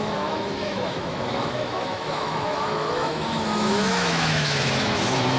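Sport motorcycle engine revving up and down as the bike weaves through tight cone turns, its pitch rising and falling with each throttle change. It grows louder about three and a half seconds in as the bike passes close, then winds down in a long falling note.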